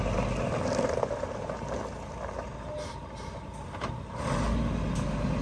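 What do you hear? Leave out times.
Scania vacuum truck's diesel engine running at idle.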